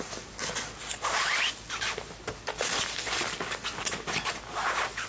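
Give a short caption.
Irregular rustling and scuffling as a Pembroke Welsh Corgi puppy plays with its toys on the floor.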